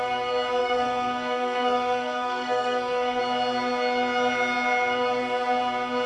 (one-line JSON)
{"title": "berlin, flughafenstr., staalplaat - staalplaat: michael northam playing", "date": "2009-04-30 22:55:00", "description": "30.04.2009 22:55 concert by michael northam", "latitude": "52.48", "longitude": "13.43", "altitude": "55", "timezone": "Europe/Berlin"}